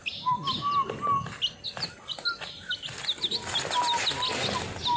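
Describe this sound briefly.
A brood of week-old chicks peeping: many short, high cheeps that slide downward, mixed with a few lower peeps, and light ticks of beaks pecking at feed crumbles.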